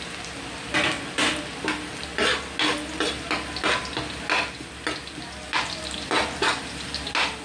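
Onion and garlic sizzling in hot oil in a metal wok, with a metal spatula scraping and clinking against the pan in quick, uneven strokes as they are stirred to golden brown. The strokes start about a second in and stop shortly before the end.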